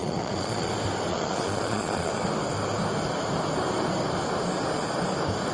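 Kitchen blowtorch flame lit at the start, then hissing steadily as it caramelises the sugar on top of a crème catalane.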